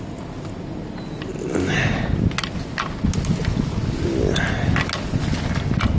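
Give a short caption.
Irregular metallic clicks and clinks of a socket and wrench on the crankshaft nut as a Triumph Bonneville twin is turned over by hand, nudged toward top dead centre for valve adjustment.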